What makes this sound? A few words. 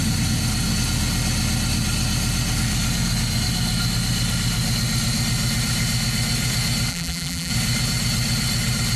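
car engine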